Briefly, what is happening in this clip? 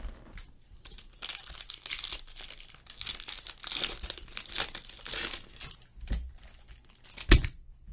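Bowman Draft baseball card packs being torn open by hand, their wrappers tearing and crinkling in long rustling stretches.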